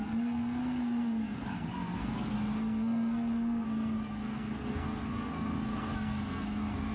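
Mud truck engine running hard at high revs, its pitch dipping and climbing back several times as the throttle is worked, then holding a little lower near the end.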